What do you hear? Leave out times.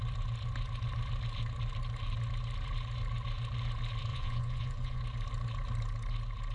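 Light aircraft's piston engine and propeller idling steadily on the ground, a loud, even low drone.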